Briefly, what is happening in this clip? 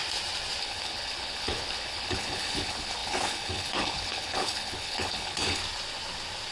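Chopped onions sizzling in hot oil in a metal kadhai, with a few sharp clinks and scrapes of a metal spoon stirring them against the pan.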